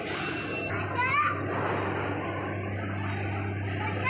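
A child's high voice calls out briefly about a second in, over the steady low hum and hubbub of an indoor children's play area. A brief high steady tone sounds just before it.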